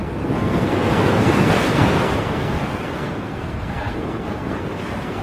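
Ocean surf breaking and washing over jetty rocks, one wave surging to its loudest about two seconds in and then settling back to a steady wash.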